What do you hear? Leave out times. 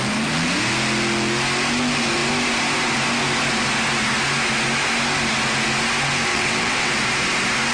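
Modified pulling tractors with supercharged engines running hard under load, loud and distorted on the recording.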